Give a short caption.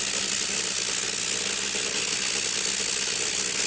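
Steam hissing steadily from NSW Government Railways 4-6-0 steam locomotive 3265 standing at the platform, with steam venting from its boiler and around the cylinders.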